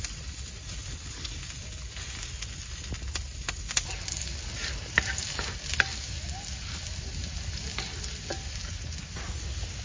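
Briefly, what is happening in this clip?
Diced potatoes sizzling on a stone slab heated over a wood fire, stirred and scraped with a wooden spatula. A quick run of about six sharp knocks.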